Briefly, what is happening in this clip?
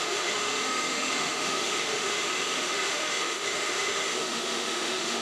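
Electric mixer grinder (mixie) blending pineapple chunks: a few knocks as the jar and lid are set in place.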